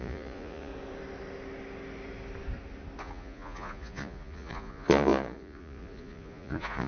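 Light knocks and one louder thump about five seconds in, from a hand on the aluminium checker-plate bed of a kei truck, over a steady mechanical hum.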